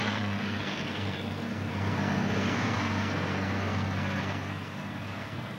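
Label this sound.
vehicle engine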